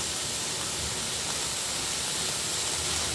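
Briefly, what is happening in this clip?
Chopped vegetables and butter sizzling in an aluminium pot: a steady hiss that slowly grows louder, with a few faint pops.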